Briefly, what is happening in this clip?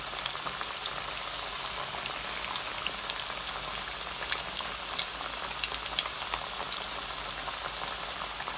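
Tuna kebab patties shallow-frying in hot oil in a pan: a steady sizzle with scattered crackles and pops, growing louder as more patties go into the oil.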